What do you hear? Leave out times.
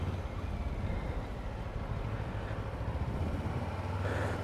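Motorcycle engine running as the bike rides off, under a steady rushing noise.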